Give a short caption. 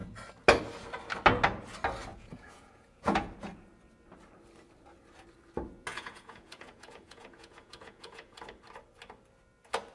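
Irregular metal knocks and clanks, some with a short ring, as a steel cross member is pushed up against a truck's frame rails and clamped in place with one-hand bar clamps, with quieter handling and rubbing between the knocks.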